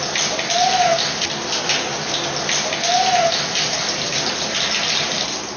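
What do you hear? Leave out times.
Handheld shower sprayer running water onto a wet dog in a stainless steel grooming tub: a steady spray hiss with patter and splashing as the water hits fur and steel.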